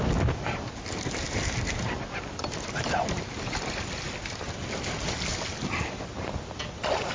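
A low thump just under half a second in, then a hooked smallmouth bass splashing and thrashing at the water's surface beside the boat as it is played in on the line.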